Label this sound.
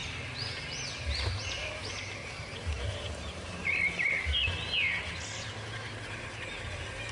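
bird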